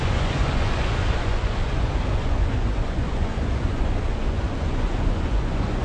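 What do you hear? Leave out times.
Steady road and wind noise of a car driving through city traffic on wet, slushy roads, picked up by a camera mounted outside the car.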